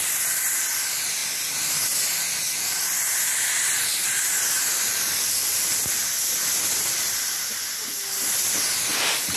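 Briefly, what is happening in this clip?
Compressed-air gravity-feed spray gun hissing steadily as it sprays lacquer onto a wooden table.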